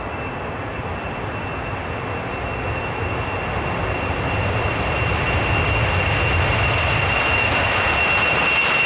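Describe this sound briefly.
Jet airliner passing overhead: a high engine whine over a rushing roar builds up to a peak.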